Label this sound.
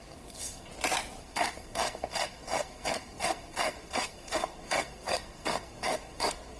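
spice grinder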